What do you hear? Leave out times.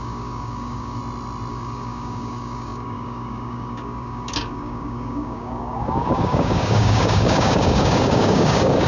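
Rheem gas furnace's draft inducer motor running with a steady hum while the furnace tries to light with its gas shut off.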